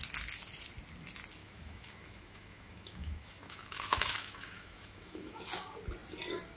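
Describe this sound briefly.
Crunchy deep-fried pinkaso (savoury Hausa dumpling) being broken open, bitten and chewed close to the microphone.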